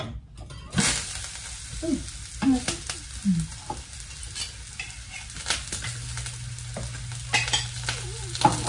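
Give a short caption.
Avocado talipatti flatbread dough sizzling on a hot flat griddle pan.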